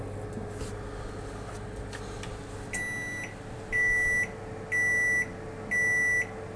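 Samsung MG23K3614AK microwave oven running with a steady hum. Partway through, it sounds four loud beeps about a second apart, each about half a second long: the end-of-time signal after a short 5-second run. The hum cuts off just before the end.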